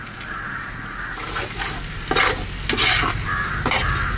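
Metal ladle stirring thick biryani masala in a large aluminium pot, with the masala sizzling; from about a second in the stirring picks up, and the ladle clinks sharply against the pot three times.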